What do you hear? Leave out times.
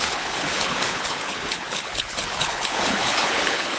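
A metal fish scaler scraping the scales off a parrotfish in quick, repeated strokes that give a rapid run of sharp ticks, over the steady wash of water lapping the shore.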